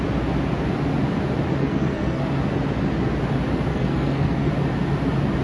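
Sound Transit Link light rail train standing at an underground platform, its onboard equipment running with a steady hum over an even rushing noise.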